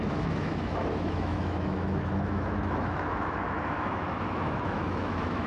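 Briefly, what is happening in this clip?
Demolition excavator's engine and hydraulics running steadily while its crusher jaws tear into the building's steel and concrete.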